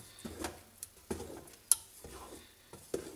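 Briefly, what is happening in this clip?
Wooden spoon stirring a thick sesame-and-hazelnut paste in a large aluminium pot.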